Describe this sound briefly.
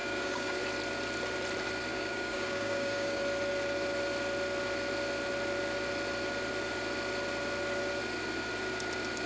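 Small DC motor of a toy drilling rig running steadily, turning a plastic-tube drill pipe in wet sand, with a steady whine.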